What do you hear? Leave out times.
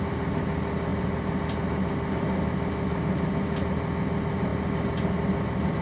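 The Cummins ISC diesel engine of a 1999 NovaBus RTS transit bus, heard from inside the bus, running steadily with a steady whine over the engine noise.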